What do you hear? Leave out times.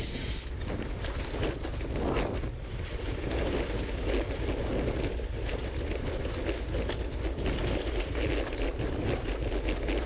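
Gravel bike ridden slowly over a rough forest trail, with scattered clicks and knocks from the bike and the ground.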